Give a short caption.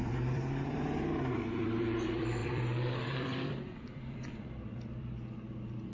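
Street traffic: a motor vehicle drives past.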